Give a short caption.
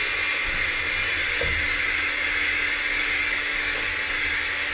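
Electric mixer running steadily at one speed, its beaters whipping buttercream frosting of butter, powdered sugar and milk in a glass bowl.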